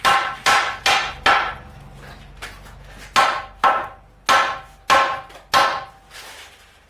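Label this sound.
hammer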